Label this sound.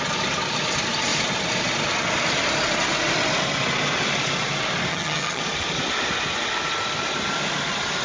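truck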